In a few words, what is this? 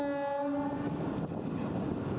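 train horn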